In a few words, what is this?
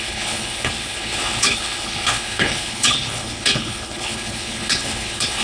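frying meat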